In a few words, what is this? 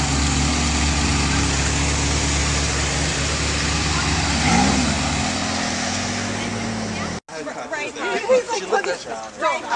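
car engine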